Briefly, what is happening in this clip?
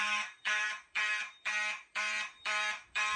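Fire alarm horns sounding in a rapid, even pulse, set off by a manual pull station.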